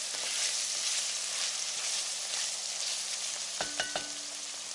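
Diced venison and ground spices sizzling in hot oil in a cast iron pot, stirred with a wooden spoon, with a steady frying hiss. A few sharp knocks come about four seconds in.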